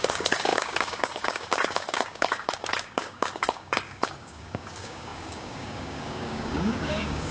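Small audience clapping by hand after a noise/drone set, sharp irregular claps several a second that die away about four seconds in. Faint voices follow near the end.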